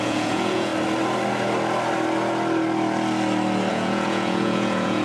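Lifted Ford Bronco II mud truck's engine held at high revs with a steady pitch as it drives hard through a mud pit, its big tyres churning and throwing mud.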